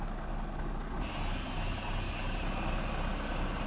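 Heavy diesel truck engine running steadily at low revs. A loud hiss starts abruptly about a second in and cuts off just before the end.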